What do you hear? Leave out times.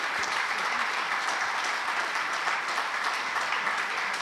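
Audience applauding, a dense steady clapping from a large crowd in a hall.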